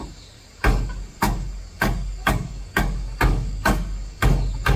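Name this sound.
hand tool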